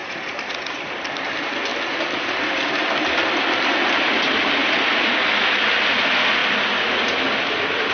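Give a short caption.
OO gauge model locomotive running along the layout track: a steady rumble of wheels and motor with fine rail clicks.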